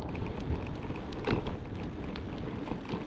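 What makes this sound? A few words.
bicycle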